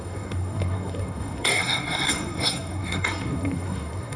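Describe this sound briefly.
Spoons and chopsticks clinking against dishes as people eat.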